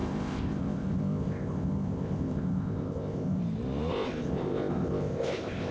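ATV engine running under way, its pitch dropping and rising with the throttle, with a swing up and down about three and a half seconds in and a climb near the end, over a steady rush of riding noise.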